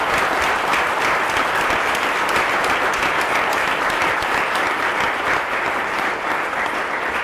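An audience applauding steadily: many hands clapping at once, dying away just after the end.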